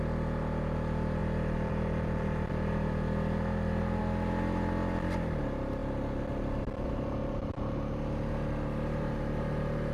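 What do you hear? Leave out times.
Honda Rubicon ATV's single-cylinder engine running steadily under way on a dirt trail.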